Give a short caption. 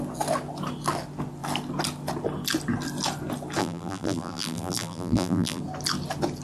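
Close-miked chewing and biting of crispy fried chicken wing momo: irregular crunches and wet mouth clicks, several people eating at once.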